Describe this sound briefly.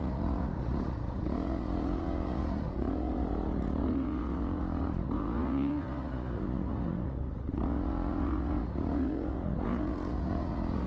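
Honda CRF450RX four-stroke single-cylinder dirt bike engine, ridden hard through sand, its pitch rising and falling again and again as the throttle is worked open and shut.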